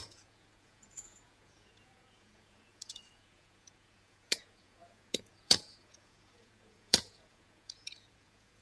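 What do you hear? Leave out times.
Hammer striking a screwdriver used as a punch on the broken metal handle bracket of a sublimation heat press, to knock out its hook.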